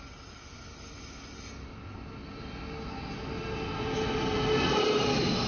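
Diesel-hauled freight train approaching and passing close by. The rumble of the locomotive engines and wheels on the rails grows steadily louder and levels off as the lead locomotive draws level about four and a half seconds in.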